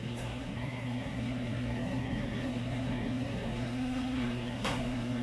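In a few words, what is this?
coffee machine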